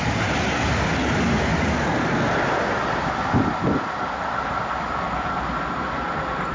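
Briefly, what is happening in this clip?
Electric-locomotive-hauled double-deck regional train approaching and running past on the main line.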